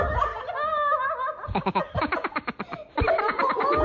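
A group of people laughing hard together. A high, wavering squeal comes first. About one and a half seconds in it turns into rapid, breathy bursts of laughter, and after a brief break a second run of laughing follows.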